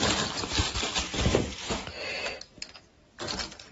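Toy trains and their packaging being handled and taken out, with irregular light clicks and rustling that stop about two and a half seconds in, then one brief rustle.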